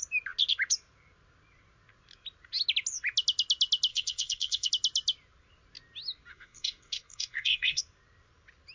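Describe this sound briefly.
Recorded calls of assorted bird species played back one after another from a bird-sounds soundboard: fast trills, repeated chirps and whistled notes.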